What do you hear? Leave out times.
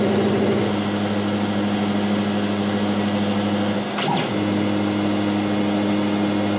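CNC router stepper motors driving the axes through an automatic edge-probing move.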